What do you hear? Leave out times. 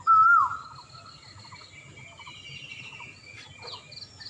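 Birdsong.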